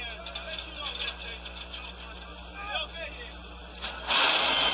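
Racetrack starting-gate bell ringing loud and steady from about four seconds in, as the gates open and the horses break. Before it, a faint murmur of crowd and track background.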